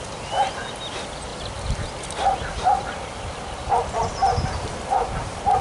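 Short animal calls repeated at irregular intervals, with a few small-bird chirps early on and a low rumble rising near the end.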